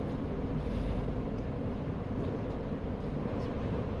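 Steady low rumble of background room noise, without any distinct events.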